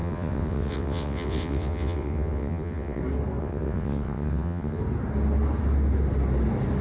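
A knife scraping and cutting at a fish's skin in a few quick strokes about half a second in, over a steady low rumble that swells about two-thirds of the way through.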